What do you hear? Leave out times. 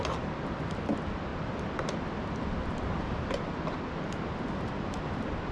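Metal spoon clinking and scraping against a metal pot and a large metal tray as cooked rice is scooped out and spread, a few irregular sharp clinks over a steady background hiss.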